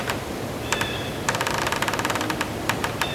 Creeky Tree Lowden Miller State Forest
A creeky pine in Lowden Miller State Forest.